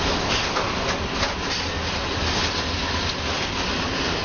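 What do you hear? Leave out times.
Freight wagons of a coal train rolling past close by.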